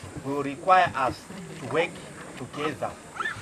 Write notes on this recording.
…we are witnessing an award ceremony at Damba Primary School, a village in the bushland near Manjolo… ...the head mistress of the school speaks about the teaching, and especially on the all over use of the English language in all subject, except for ChiTonga… during her speech a women from the village begins walking around splashing water on the ground… (later I learn that this is a ritual appeasing the ancestral spirits…)